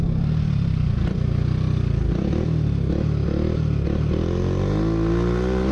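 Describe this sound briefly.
Hero Honda motorcycle's single-cylinder four-stroke engine running loud through an M4 aftermarket exhaust with the dB killer removed. It revs up and drops back repeatedly as the bike is ridden.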